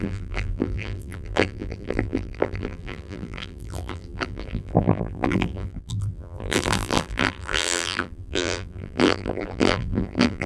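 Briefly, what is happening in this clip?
Close-up crunching and chewing of a chocolate-coated ice cream bar: the hard chocolate shell cracks in sharp clicks, in loud clusters of bites with softer chewing in between.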